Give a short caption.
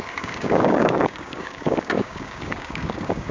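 Wind buffeting the microphone of a camera carried on a moving bicycle, coming in repeated gusts. Frequent short knocks and rattles come as the bike rolls over the rough road surface.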